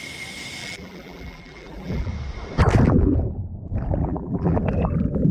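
A plunge into water: a loud splash about two and a half seconds in, then muffled underwater bubbling and churning, heard with the microphone below the surface.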